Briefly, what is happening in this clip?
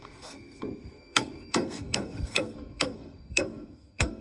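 Hammer striking metal on a tractor's front loader under repair.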